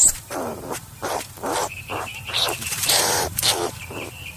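Striped skunk making a string of short, soft, breathy sounds, two or three a second, with one sharper and louder one just after the start.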